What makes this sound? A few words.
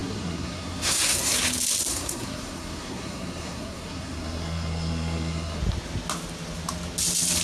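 gravel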